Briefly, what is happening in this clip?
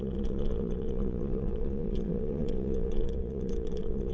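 Steady wind rush on the camera microphone and tyre noise on asphalt from a road bike ridden at about 38 km/h, with frequent small rattling clicks.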